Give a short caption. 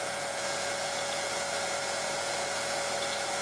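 Induction motor spinning an iron disc with neodymium magnets that magnetically drags an aluminium disc on a DC generator.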